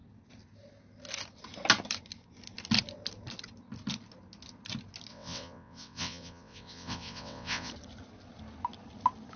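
A metal fork crimping the edges of filled dough pastries on a parchment-lined baking tray: a run of irregular sharp clicks and taps that thins out near the end.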